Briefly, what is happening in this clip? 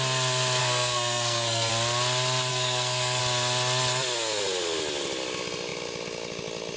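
Stihl MS 381 two-stroke chainsaw with a 36-inch bar running at idle.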